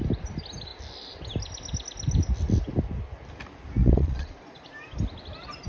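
Wind buffeting the microphone in irregular gusts, with small birds chirping in the background, including a quick run of chirps about two seconds in.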